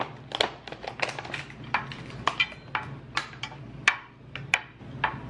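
Small mushroom figurines being handled out of a clear plastic package and set down on a wooden Lazy Susan tray: a string of irregular light clicks and knocks with plastic crackling.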